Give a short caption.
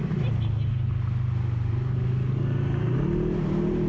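Four-wheeler (ATV) engine running under throttle.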